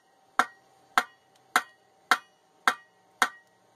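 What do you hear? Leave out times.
Straight-peen hammer striking hot steel held in tongs on an anvil.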